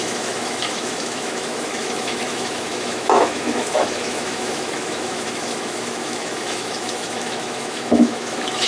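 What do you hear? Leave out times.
Hot oil sizzling steadily in a small electric deep fryer, with scattered sharp metal clicks of tongs against the fryer and wire rack as fried jumbo shrimp are lifted out.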